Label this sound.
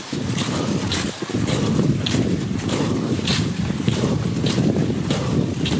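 wind noise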